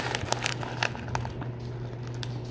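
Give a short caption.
Plastic snack wrapper crinkling as it is handled and opened: an irregular run of crackles.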